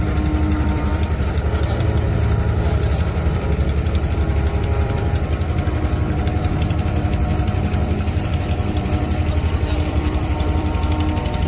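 Motorboat engine running steadily with a rapid low pulsing, heard from on the river.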